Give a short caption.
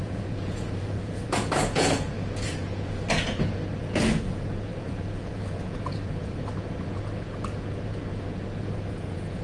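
Kitchen clatter: a dozen or so short knocks and clicks of things being handled and set down.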